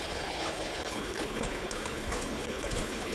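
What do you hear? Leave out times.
Scattered small, sharp clicks and taps of gloved fingers and a tool on the open iPhone's internals as the display flex connectors and their metal cover bracket are fitted.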